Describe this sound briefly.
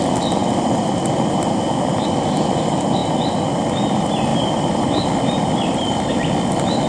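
Steady rushing noise with a faint steady hum and scattered bird chirps.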